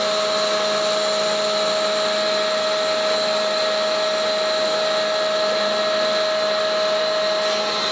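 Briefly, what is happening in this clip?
Winch running on a hydraulic test stand: a steady mechanical whine of pump and gearing, several held tones over a hiss, unchanging in pitch.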